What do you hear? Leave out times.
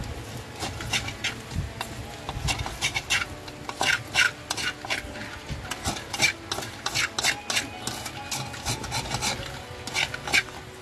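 A metal spoon scraping and clinking in a metal wok as small gourami roasting on a bed of rock salt are stirred and turned. The scrapes and clicks come irregularly.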